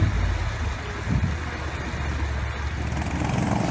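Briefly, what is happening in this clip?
Small amphibious ATV engine running as the machine moves off through the water, with splashing.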